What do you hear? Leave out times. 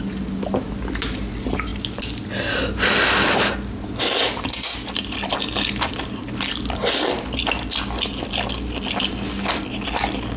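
Instant ramen noodles slurped up close to the microphone in several wet pulls.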